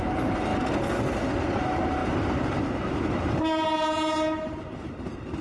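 Passenger coaches rolling past on the track with loud wheel and rail noise. About three and a half seconds in, the train's horn sounds once for about a second, then the rolling noise eases off a little.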